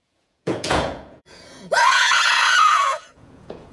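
A door slams shut with a sudden thump a little under a second in, then a man lets out a long, loud scream lasting just over a second.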